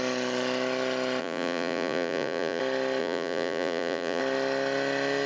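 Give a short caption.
Portable fire-sport pump engine run at high revs.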